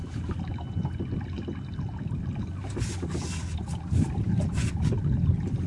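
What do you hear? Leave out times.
Water lapping and trickling around a small fishing boat, under a low rumble of wind on the microphone, with a few sharp knocks on the boat.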